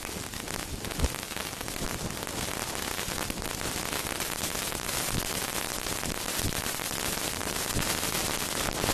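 Crackling static: irregular pops and clicks over a hiss, growing denser and louder, with one sharp pop about one and a half seconds in.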